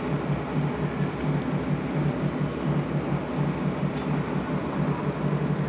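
Steady mechanical hum with a hiss, the low hum fluttering rapidly, and a few faint light clicks.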